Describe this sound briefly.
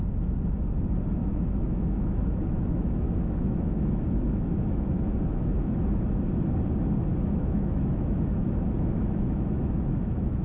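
Airbus A319 airliner landing, heard from a cabin seat over the wing.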